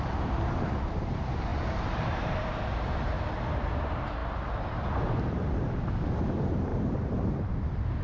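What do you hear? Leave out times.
Wind buffeting the microphone in a steady, loud rumble.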